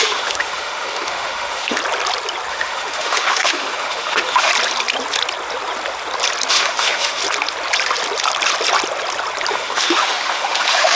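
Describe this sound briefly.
Stream water flowing steadily.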